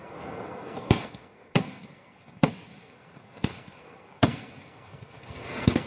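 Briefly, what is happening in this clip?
Aerial fireworks display.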